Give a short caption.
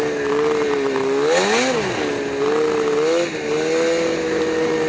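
Snowmobile engine running under way through deep snow, its pitch rising and falling with the throttle.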